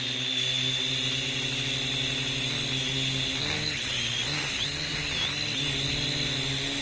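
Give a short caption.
Syma X1 quadcopter's small electric motors and propellers whining steadily, heard up close from the camera strapped on top of the drone.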